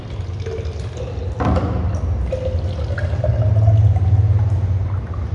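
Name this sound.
pouring water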